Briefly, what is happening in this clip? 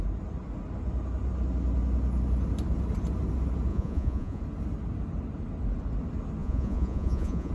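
A truck running at highway speed, with a steady low rumble from the engine and road. The truck's horn sounds in short blasts.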